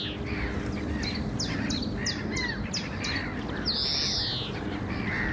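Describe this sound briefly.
European greenfinch calling.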